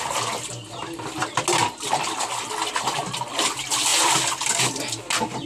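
Hand-washing dishes: water splashing and sloshing in a plastic bucket, with several sharp clatters of dishes, the loudest a little under two seconds in.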